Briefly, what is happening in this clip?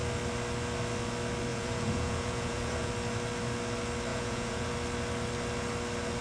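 Steady, faint electrical hum over a low hiss.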